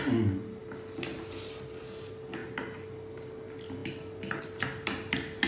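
Wooden chopsticks clicking and scraping against plates as noodles are picked up, a scattered run of short clicks that comes more often toward the end.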